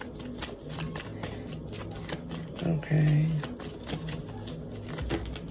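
A tarot deck being shuffled by hand: a quick, continuous run of light card clicks and flicks. A brief vocal sound breaks in a little past the middle.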